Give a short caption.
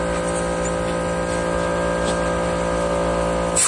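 A steady electrical hum with many pitched lines.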